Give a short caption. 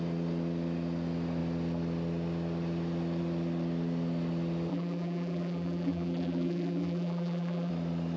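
Engine drone at a constant speed, one steady low hum with a stack of overtones that does not rise or fall, heard from inside the vehicle.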